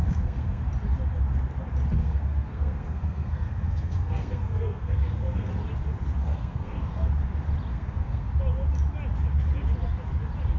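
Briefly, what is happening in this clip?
Wind buffeting the microphone outdoors, a low, uneven rumble that rises and falls, with a few faint ticks over it.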